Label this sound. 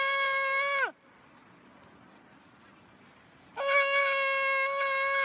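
shofar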